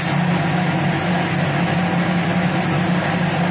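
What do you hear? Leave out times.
Gas stove burner running steadily under a pot of heating cooking oil.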